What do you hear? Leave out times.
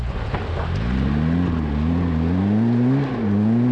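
Ariel Nomad 2's turbocharged four-cylinder engine being driven hard on a gravel rally stage, revving up through the gears and dropping back again and again as the driver lifts off and brakes for bends.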